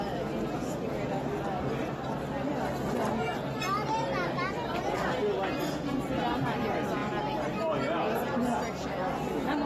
Soundscapes > Urban
Salamanca 26 May 2024 ext cafes and streets 01
People dining and talking in outdoor cafes in Salamanca, Spain in 2024. Recording device: Samsung smartphone.
outdoor-cafe, Spain, diners, Salamanca